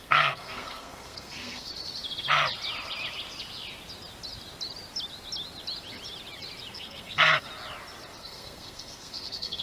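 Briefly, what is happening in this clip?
A roe deer buck barking.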